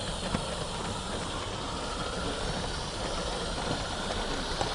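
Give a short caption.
A 16mm-scale live-steam garden-railway train running on 32 mm gauge track: the wagons' wheels rattle along the rails under a steady steam hiss from the small locomotive.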